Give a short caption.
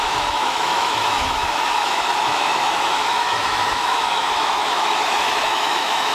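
Hair dryer blowing steadily on a dog after its bath, with an even rushing noise.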